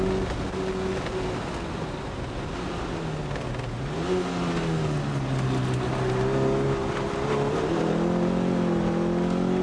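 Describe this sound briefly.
The S1 Lotus Elise's Rover K-series four-cylinder engine, heard from inside the cabin while lapping a track.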